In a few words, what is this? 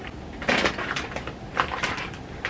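candy wrapper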